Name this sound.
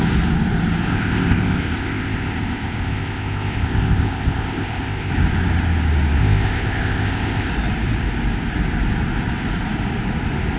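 engine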